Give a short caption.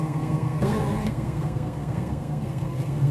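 Honey bee colony humming, heard from a microphone inside the hive among the comb: a steady low drone with a few faint scattered clicks.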